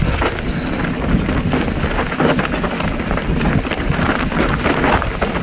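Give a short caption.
Mountain bike descending a rough dirt trail.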